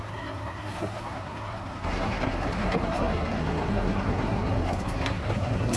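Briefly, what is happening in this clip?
Heavy logging truck's diesel engine running with a steady hum.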